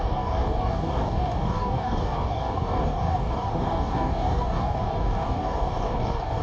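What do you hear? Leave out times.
Wind buffeting the microphone of a bike-mounted camera, with road bike tyres humming on asphalt at racing speed.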